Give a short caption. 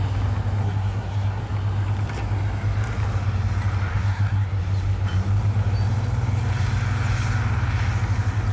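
Heavy diesel engines of earthmoving machinery running with a steady low drone, with a couple of short louder swells of noise.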